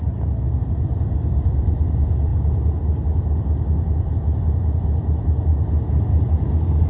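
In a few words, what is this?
diesel locomotive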